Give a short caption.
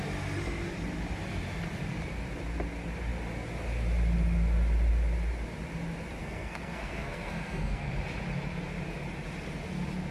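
A motor vehicle engine running steadily.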